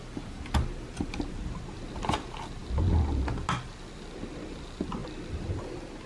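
Handling noise on hard plastic: a few scattered light clicks and knocks, the sharpest about three and a half seconds in, with a brief low rumble just before it and two more clicks near the end.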